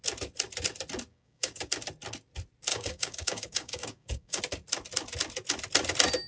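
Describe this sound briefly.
Manual typewriter keys clacking in quick runs of strikes, with two short pauses.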